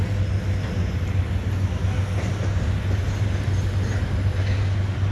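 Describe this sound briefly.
Canadian Pacific double-stack freight train rolling slowly past, with a steady low diesel drone under it and a few faint clicks from the cars.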